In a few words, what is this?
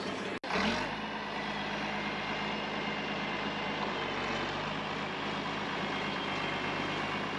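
tractor engine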